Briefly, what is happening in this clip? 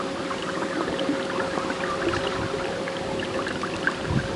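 A kayak being paddled: faint splashing and dripping of the paddle blade in the water, with a thin steady hum underneath.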